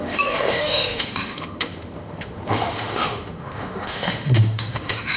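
Metal forks and spoons clinking and scraping against ceramic bowls as noodles are eaten, in short irregular clinks. About four seconds in, a short low voice sound, like a grunt or sigh, is heard.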